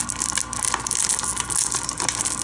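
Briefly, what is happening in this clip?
Plastic shrink-wrap on a Blu-ray case crinkling and crackling in irregular bursts as fingers pick and pull at a corner to tear it open.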